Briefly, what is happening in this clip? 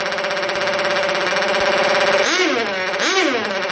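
K&B nitro two-stroke glow outboard engine running with a high-pitched, buzzy note.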